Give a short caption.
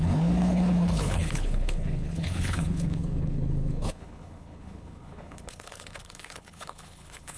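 A car creeping forward over objects on pavement: the engine running with its pitch rising and falling, and the tyres crunching and scraping as things are crushed under them, in several short takes.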